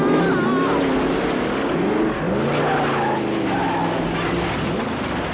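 Truck engine revving up and down, with tyres skidding and squealing in the first second. The sound fades toward the end.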